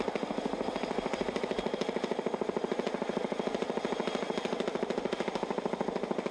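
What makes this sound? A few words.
helicopter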